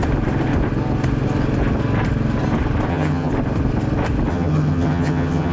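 Royal Enfield Bullet 500's air-cooled single-cylinder engine running at a steady cruise, with no change in speed.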